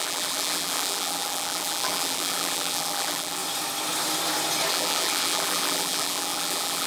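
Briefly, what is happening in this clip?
Electric pharmaceutical waste grinder running and chopping waste fed into its hopper: a loud, dense, steady grinding noise with a steady hum of tones.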